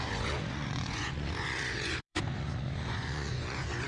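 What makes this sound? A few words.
motorcycle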